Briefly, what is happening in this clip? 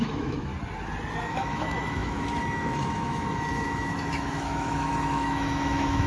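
McNeilus rear-loader garbage truck at work: trash cans banging against the hopper as they are tipped in.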